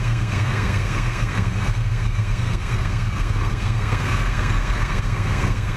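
Honda CBR600 sport bike's inline-four engine running at a steady cruising speed on the highway, heard from the rider's seat. Wind rushes over the camera microphone along with the engine.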